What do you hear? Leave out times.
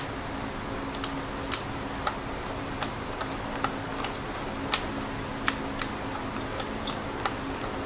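Mechanism of a vintage Rolleicord twin-lens reflex camera clicking as its knurled side knob is turned by hand: many small irregular clicks.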